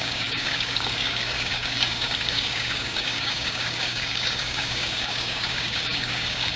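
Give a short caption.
Steady trickle of running water from a backyard koi pond, with a constant low hum underneath.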